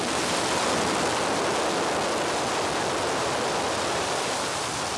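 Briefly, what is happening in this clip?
Wind rushing over the microphone with a low, steady engine hum underneath, as heard from an aircraft in flight. The rush swells and eases several times.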